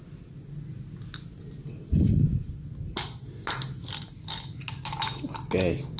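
Sharp, irregular metallic clicks and clinks from a Daiwa Seiko spinning reel as its bail, spool and drag knob are worked by hand, starting about three seconds in. A short low vocal sound comes about two seconds in.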